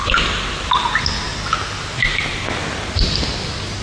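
Sparse water drips and small splashes during washing: several separate short clicks at irregular intervals, some with a brief ringing plink.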